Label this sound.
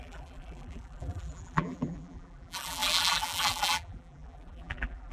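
aerosol spray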